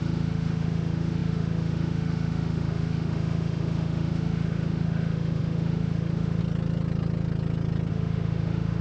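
Boat engine running at a steady speed, an even low hum that holds one pitch throughout.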